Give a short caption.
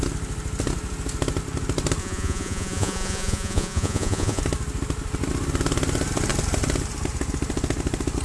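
Trials motorcycle engine running at low revs on a steep rocky climb.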